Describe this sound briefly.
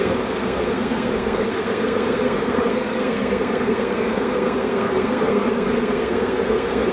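Steady hum of many honeybees buzzing around an opened hive and its lifted brood frames.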